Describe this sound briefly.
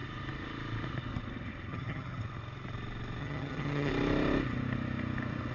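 KTM 690 SMC supermoto's single-cylinder engine under way.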